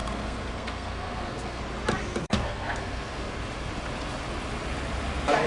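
Steady low rumble of outdoor traffic and vehicle noise, broken by a brief dropout in the middle. Near the end it gives way to the chatter of a busy restaurant dining room.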